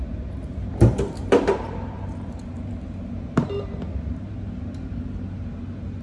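Full Time System parcel locker's touchscreen panel giving a short beep near the end as it is tapped, over a steady low hum. Two sharp clacks come about a second and a half and one and a half seconds in, and another about three and a half seconds in.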